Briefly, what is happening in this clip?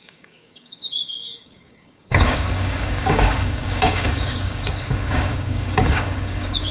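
Bean sprouts and fish cake stir-frying in a pan.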